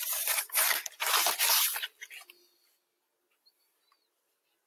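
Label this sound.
book page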